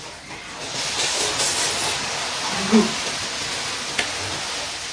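Instant cup noodles being slurped and eaten with chopsticks: a long hissing slurp starting about a second in, with a short click a little after four seconds.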